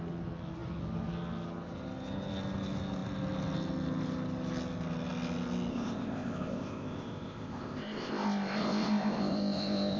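Radio-controlled 3D aerobatic model aeroplanes' engines and propellers droning, the pitch rising and falling as the throttle changes through the manoeuvres. It grows louder about seven and a half seconds in, with a high propeller whine on top.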